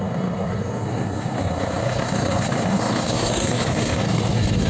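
A motor vehicle's engine running with a low, steady hum that grows gradually louder as it draws near.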